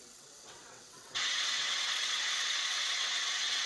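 Steam locomotive venting steam: a loud, steady hiss starts suddenly about a second in and keeps going.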